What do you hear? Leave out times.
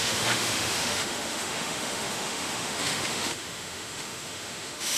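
Steady outdoor hiss with a few short rattles of a steel tape measure being pulled out and handled.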